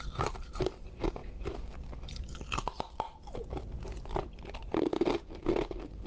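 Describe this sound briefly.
Hard clear ice being bitten and chewed close to the microphone: a long run of sharp crunches and cracks in quick succession.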